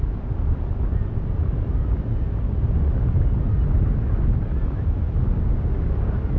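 Wind buffeting the selfie-stick camera's microphone in paragliding flight: a steady, loud, low rumble of airflow.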